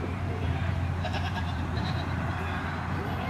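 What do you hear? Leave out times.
Barnyard sounds: goats bleating and a pigeon cooing, with a small child's short vocal sounds over a steady low hum.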